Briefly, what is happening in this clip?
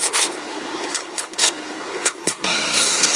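Bosch angle grinder with a cut-off disc cutting into thin sheet steel.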